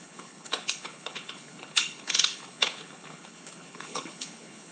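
Socket ratchet clicking in short irregular runs as it works the foot nut at the bottom of a Fox 40 fork lower leg loose; the loudest clicks come about two seconds in.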